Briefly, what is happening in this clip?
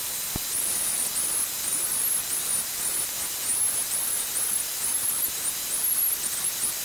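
Corded electric drill spinning an 80-grit sanding disc against a wooden bowl blank, heard sped up in time-lapse: a steady high hiss with rapid squealing chirps and two short clicks.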